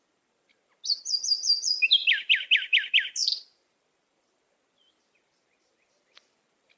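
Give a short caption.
Bird chirping.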